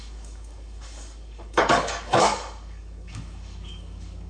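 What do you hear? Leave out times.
Battered fish pieces frying in hot oil in a cast-iron skillet, a steady sizzling hiss, with a few knocks of utensils against the pan.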